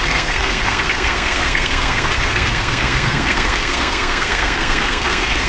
water well, Studenci, Maribor - high waters, breathing murmur
rain through summer and early autumn, everything swollen, as waters are high breathing of this concrete well is audible